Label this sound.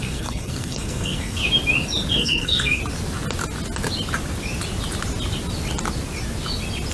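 songbird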